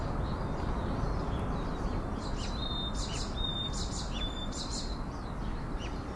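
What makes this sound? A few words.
bird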